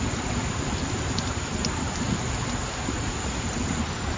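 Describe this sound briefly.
Water drops falling on wet leaves and rock: a steady patter with scattered sharp individual drips, over a steady high-pitched whine.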